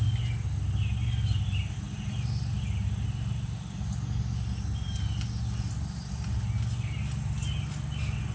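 A steady low hum with faint, scattered bird chirps over it.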